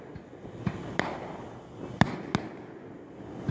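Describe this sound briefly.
Aerial fireworks display.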